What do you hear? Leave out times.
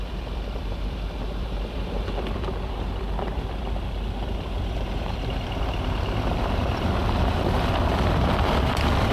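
Toyota Hilux 2.4 turbodiesel pickup driving.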